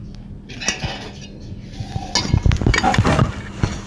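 Chopsticks clicking and knocking against a metal bowl while picking up noodles: a single tap about a second in, then a quick run of clinks and knocks around two to three and a half seconds in.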